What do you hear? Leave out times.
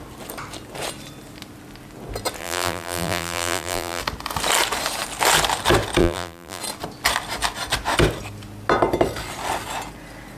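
Knife cutting through the crisp crust of a deep-fried stuffed flatbread: dense crackling and crunching in three spells.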